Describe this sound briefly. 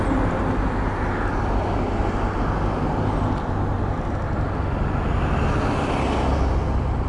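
Motorcycle engine idling while road traffic passes close by, cars and a truck each swelling and fading as they go past.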